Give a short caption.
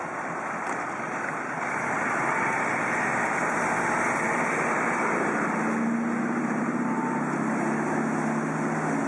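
Harsh wind noise buffeting a bicycle-mounted camera's microphone, steady throughout.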